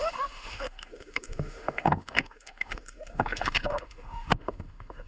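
River water splashing and slapping close by in an irregular run of sharp splashes, after a short stretch of voice at the start.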